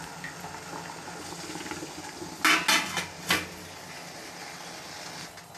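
Steel idli pot and its plates clanking: three sharp metal clanks about two and a half seconds in, as the pot is closed up for steaming. A steady hiss of water boiling in the pot runs underneath.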